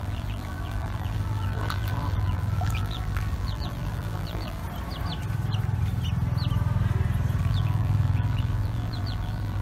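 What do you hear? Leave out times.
Pekin and black ducklings peeping constantly as they swim in a basin of water, many short high peeps overlapping. A few louder fowl calls stand out.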